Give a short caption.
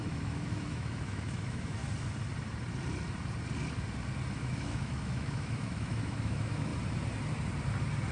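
An ATV's engine running steadily, with no change in pitch or level.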